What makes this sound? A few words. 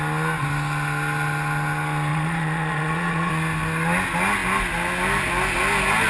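snowmobile engine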